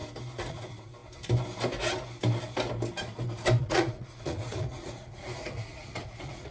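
Homemade chimney-cleaning rod scraping and rasping inside a wood stove's stainless steel flue pipe as it is worked through, in a series of irregular scraping strokes.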